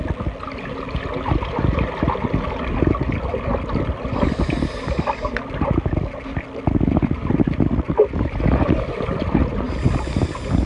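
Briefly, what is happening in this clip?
Underwater recording of a scuba diver breathing from a small pony-tank regulator.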